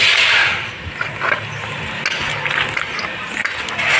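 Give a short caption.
Pipe wrench gripping and turning a galvanized steel pipe fitting: repeated sharp metal clicks and clinks.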